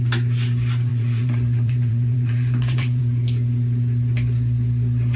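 A steady low hum, with faint scattered taps and rustles of a cardboard box being handled.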